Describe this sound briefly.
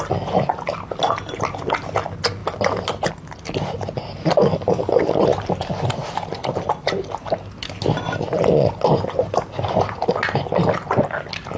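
French bulldog eating noodles and food held out on chopsticks: wet chewing, smacking and slurping, with many quick clicks throughout.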